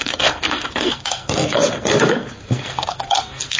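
Scissors snipping at a rubber balloon inside a set gelatine shell, with the shell crackling as it is handled: a string of sharp, irregular clicks and crackles as the balloon is cut free of the gelatine dome.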